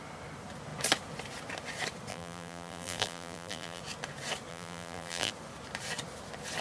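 A deck of board-game cards handled in the hands, fanned and flipped through one by one. About seven faint card slides and snaps come at uneven intervals.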